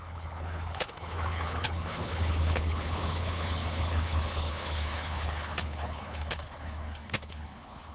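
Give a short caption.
KMR cordless gas-powered fencing stapler firing staples.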